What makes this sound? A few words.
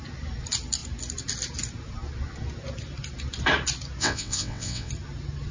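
box handling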